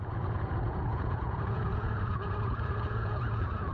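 3D-printed RC tank driving on its tracks, its 775 DC motors and printed gearboxes running steadily.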